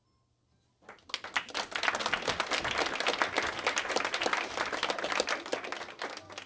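Audience applauding. Dense clapping starts about half a second in and tapers off near the end.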